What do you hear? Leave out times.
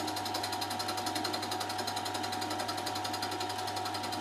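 Milling machine running with a shop-made single-point cutter, a 6 mm high-speed-steel bit, milling a radius into a block of wood. The steady hum of the machine runs throughout.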